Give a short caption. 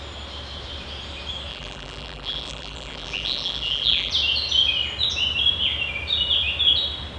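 A songbird singing.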